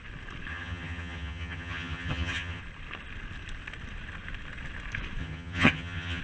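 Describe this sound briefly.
Mountain bike rolling fast down a dirt and stone trail: steady tyre and rattling frame noise.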